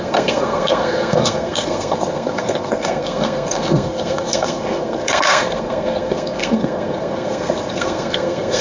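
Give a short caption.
Forks clinking and scraping on a metal baking tray of nachos, with loose clicks and crunches as the toppings and tortilla chips are picked up and chewed.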